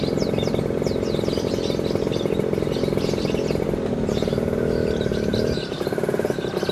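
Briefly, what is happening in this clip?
Small motorcycle engine running steadily at low speed.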